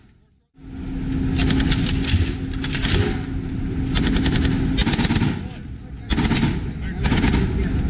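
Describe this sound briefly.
M240B light machine guns and an M2HB .50-caliber heavy machine gun firing repeated short bursts of rapid automatic fire, with brief pauses between bursts.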